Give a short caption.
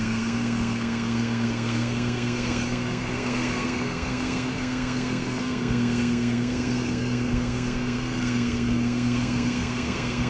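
Jet ski engine running at speed, its tone stepping up and down in pitch several times, over the steady hiss of spray and wind.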